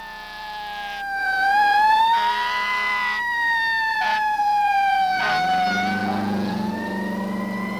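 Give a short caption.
Fire engine siren in a slow wail, falling and rising in pitch.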